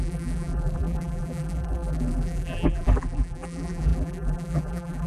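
Water sloshing around a GoPro held at and just under the surface, a muffled low rumble, with a couple of thumps a little past two and a half seconds in.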